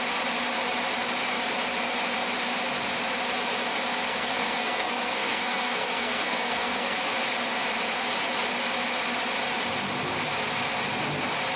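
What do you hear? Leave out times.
Twin-turbo 481X V8 (525 cubic inches) running on an engine dyno, holding steady.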